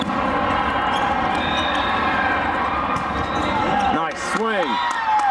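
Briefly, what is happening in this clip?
Steady din of a large hall during volleyball play: many overlapping voices with the sharp smacks of volleyballs being hit.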